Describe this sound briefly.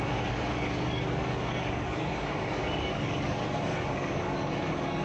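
Steady cabin noise of a Hino AK8 bus under way: its diesel engine running with a steady hum, mixed with road and body noise.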